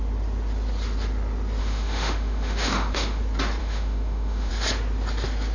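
A fabric snapback cap being handled: a handful of short rustles and light taps, the strongest about three and five seconds in, over a steady low hum.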